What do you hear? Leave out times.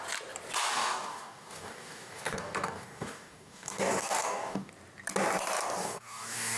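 Irregular clicks and knocks of tool handling.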